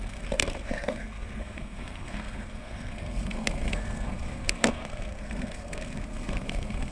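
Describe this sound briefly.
Mountain bike rolling fast down a rough dirt and stone track: a steady low rumble of wind on the bike-mounted camera's microphone under the hiss of the tyres, with irregular sharp knocks and rattles as the bike jolts over bumps.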